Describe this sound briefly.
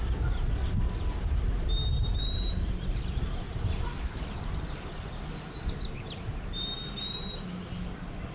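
Wind buffeting the microphone as an uneven low rumble.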